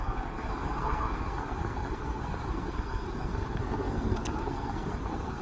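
Steady low rumbling noise with a hiss above it. One faint click comes about four seconds in.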